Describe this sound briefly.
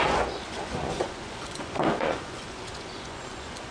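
Nylon strapping and a folding kayak seat being handled, rustling and scraping.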